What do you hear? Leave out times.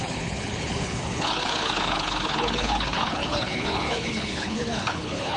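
Diesel tractor engines idling with a steady low rumble.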